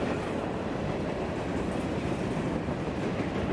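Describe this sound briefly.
Empty covered hopper cars of a freight grain train rolling past: steady wheel-on-rail noise, with a few faint knocks along the way.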